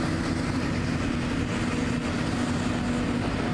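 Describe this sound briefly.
Heavy farm machinery running steadily during maize chopping: the drone of a forage harvester's and tractors' engines, with several steady whining tones over the noise.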